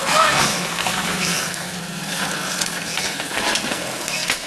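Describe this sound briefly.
Jeep Wrangler YJ engine running at low speed while rock crawling, repeatedly revving up and easing off as the tires work over rocks. Scattered knocks and scrapes from the tires and underbody on the rocks.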